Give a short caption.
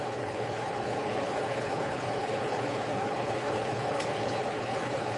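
A motor-driven fan, like a kitchen appliance's, running with a steady hum and whir.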